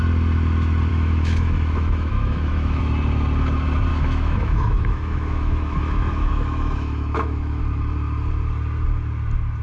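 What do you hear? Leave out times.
Engine of a Yamaha YXZ 1000R side-by-side, a three-cylinder, driving along a muddy trail.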